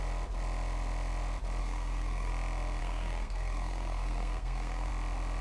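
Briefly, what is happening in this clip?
Car audio subwoofers playing a steady, deep bass tone at competition volume, heavily distorted.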